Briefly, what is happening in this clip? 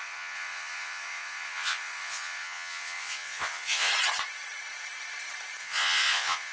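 Repeated short rustling and crinkling noises as gloved hands lay a self-adhesive waterproofing corner patch and press it into place, over a faint steady hiss.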